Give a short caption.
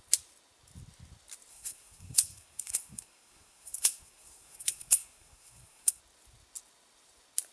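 Dry dead striped maple sticks snapped by hand into twigs.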